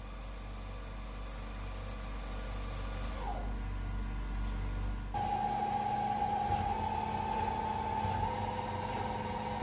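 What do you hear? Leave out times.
CNC mill spindle motor turning a nylon workpiece in a scroll chuck.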